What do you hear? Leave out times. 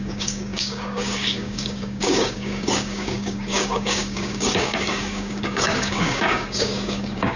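Eating sounds of whole boiled chicken being torn and chewed, with irregular clicks of chopsticks on plates, over a low steady hum.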